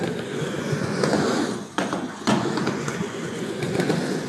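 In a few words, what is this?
wheels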